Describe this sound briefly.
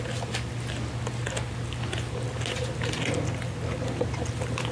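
A husky gnawing and crunching a hard Purina Busy Chewnola chew treat: irregular crunches and clicks of teeth on the treat.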